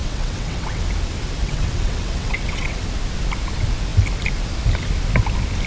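A kayak moving through calm water: faint, scattered water drips and small splashes over a low, steady rumble.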